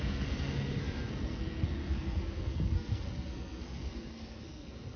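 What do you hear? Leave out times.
Mercedes Vario 818 truck's diesel engine running as it drives across desert sand.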